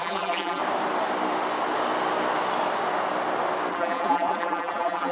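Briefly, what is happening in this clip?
Steady urban background noise.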